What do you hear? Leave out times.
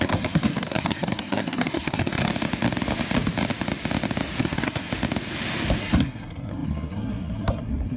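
Aerial fireworks display.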